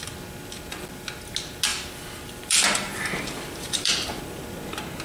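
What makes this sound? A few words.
screwdriver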